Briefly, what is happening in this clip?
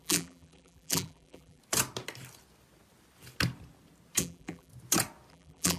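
Clear jelly slime squeezed and pressed by hand: sharp wet clicks and pops of trapped air.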